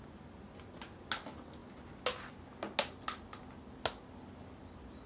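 About half a dozen sharp clicks and taps at uneven intervals as hands pick up and handle a tablet computer and tap its screen.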